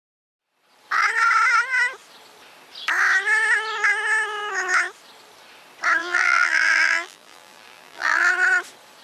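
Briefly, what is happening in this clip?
European wildcat meowing.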